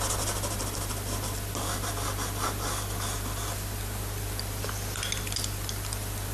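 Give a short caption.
Pencil shading on drawing paper: a dry scratching in three spells of rapid strokes with short pauses between them, over a steady low hum.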